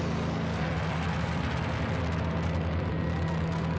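Loud live rock band playing, heard from the audience's side, with a steady low note held underneath.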